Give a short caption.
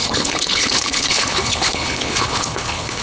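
Milk pouring from a carton into a plastic bait tub of sand and groundbait mix, a steady trickle with small scattered clicks.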